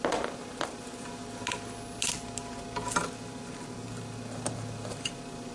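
Cable splicer scissors stripping the outer jacket off an Ethernet cable: a series of about six short, sharp snips and clicks, the loudest a little past one and a half seconds in.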